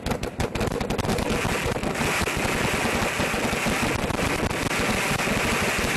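Ground fountain firework erupting at close range: a rapid run of sharp crackles at first, merging after about a second and a half into a loud, continuous rushing hiss of spraying sparks with dense crackling.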